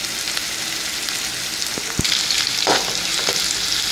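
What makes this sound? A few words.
frying onions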